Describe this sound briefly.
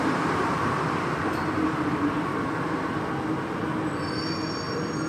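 Santiago Metro NS16 train slowing as it runs into a station: steady running noise fades gradually.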